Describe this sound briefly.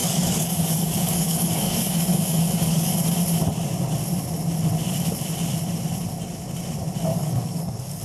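Car driving along a gravel road at speed.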